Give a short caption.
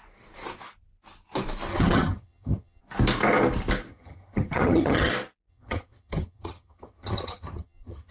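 A large set of colored pencils being handled on a wooden desk: irregular thunks and knocks.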